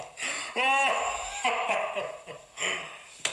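A man laughing in several bursts, with a high swooping cry about half a second in.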